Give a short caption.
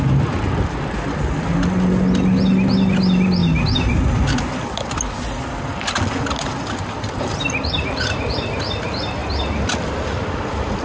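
Bicycle riding along a paved trail: steady tyre rumble and wind on the microphone, with occasional sharp clicks.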